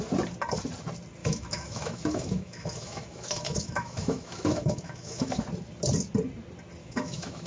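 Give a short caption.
Hands tossing seasoned oxtail pieces in a stainless steel bowl: wet meat being handled.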